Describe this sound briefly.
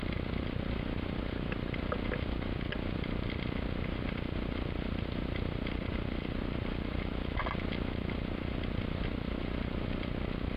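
Underwater sound of a camera housing in the sea: a steady low water rumble.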